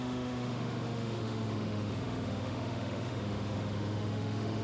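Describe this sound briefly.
Snowblower engine running steadily under load while the machine throws a stream of snow, with a hiss of blowing snow.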